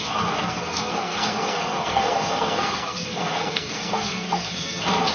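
Kitchen tap running a steady stream of water over lentils in a small strainer at the sink as they are rinsed.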